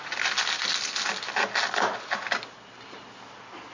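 Large knife crunching down through crisp, flaky layered shaybiyat pastry: a run of crackling crunches with a few sharp cracks, the loudest about two seconds in. It stops a little past halfway.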